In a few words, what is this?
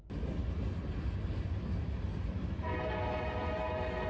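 train horn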